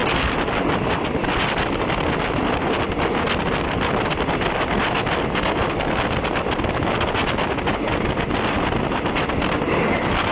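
Wind rushing over the microphone at the open window of a moving passenger train, over the train's running noise; a steady, unbroken rush.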